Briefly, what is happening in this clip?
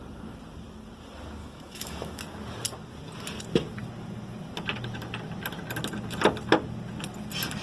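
A ring of keys jangling and a key being worked into a doorknob lock and turned.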